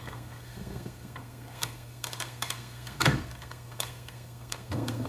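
Scattered light clicks and taps of a screwdriver probing the release hole on the back of a BMW M3 steering wheel, pushing up the spring clip that holds the driver's airbag. There is one louder knock about three seconds in, over a faint steady low hum.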